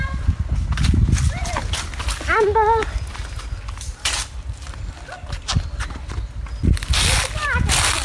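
Footsteps of someone walking with the camera, over a concrete path and then grass, with a steady low rumble on the microphone. A short, high, wavering call sounds about two and a half seconds in, and a shorter one at the start.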